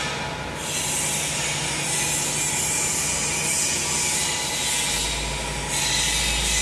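Tissue-paper converting machines (napkin and facial-tissue folding machines) running, a steady dense mechanical noise with a constant hum. A low rumble joins about two-thirds of the way through.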